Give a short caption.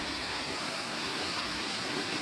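Steady rush of water in a brimming stone irrigation canal, spilling over the canal's edge.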